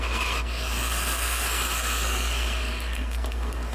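A long drag being pulled through a vape atomizer fired on a tube mod: a faint, airy hiss of air drawn past the heated coil that swells about a second in and fades out near the end.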